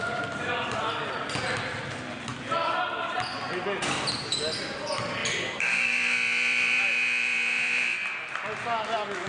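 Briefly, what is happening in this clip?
A basketball game in a gym: the ball bouncing on the hardwood court and players shouting to each other, all echoing in the large hall.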